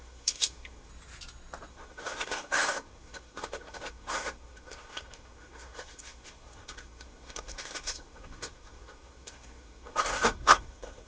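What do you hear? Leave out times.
Clicks, scrapes and clatter of a metal bracket and screws being handled and fitted against a TV's sheet-metal back panel.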